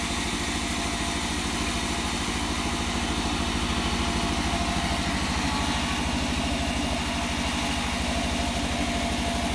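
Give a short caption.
Large vertical band saw running steadily as a plank of hard wangkal wood is fed through the blade, a continuous machine drone that barely changes.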